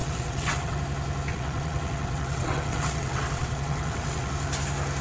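A spatula stirring grated beetroot and sugar in a nonstick frying pan, with a few faint scrapes against the pan. A steady low hum sits under it.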